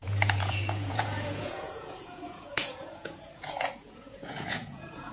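Crisp fried masala nimki crackling and clicking as fingers pick through them in a glass bowl: a few sharp, separate crackles, under a faint low hum during the first second and a half.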